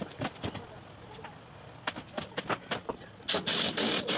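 A few light knocks and clatter of boards and tools, then about three and a half seconds in a cordless power driver starts running hard and loud, driving a screw down into a wooden deck board.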